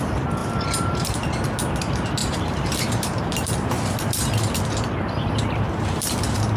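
Scattered light metallic clicks and clinks of climbing gear, such as carabiners and a belay device handling the rope, over a steady low background. A brief steady whistle sounds about half a second in.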